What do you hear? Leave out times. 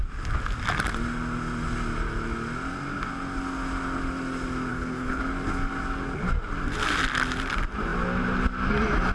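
Jet ski engine running under way, with a steady rush of noise.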